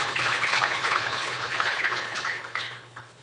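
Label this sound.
applause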